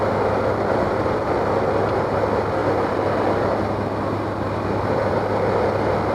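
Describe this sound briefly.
Steady drone of a transport aircraft's engines mixed with wind rushing past its open side jump door, heard from inside the cabin in flight.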